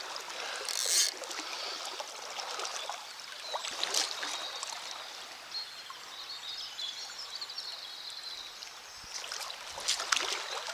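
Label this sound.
river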